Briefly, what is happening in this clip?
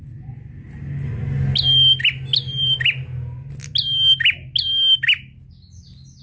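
Caged prenjak, a rufous-headed tailorbird, singing its loud repetitive call: sharp notes that drop in pitch, given in quick pairs and threes, with short pauses between bursts.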